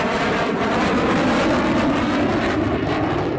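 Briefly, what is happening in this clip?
Jet fighter flying past overhead.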